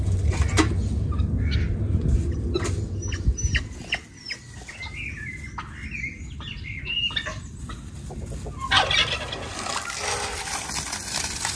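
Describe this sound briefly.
Light handling clicks and faint bird calls.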